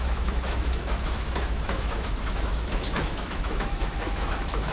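Metal spoon clicking and scraping against a small metal camping pot during eating, light irregular clicks over a steady low hum.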